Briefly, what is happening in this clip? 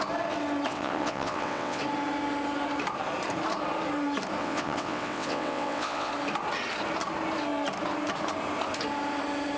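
Metal roofing roll-forming machine running: a steady mechanical clatter from the rollers and drive, with many sharp clicks and a hum that keeps switching on and off.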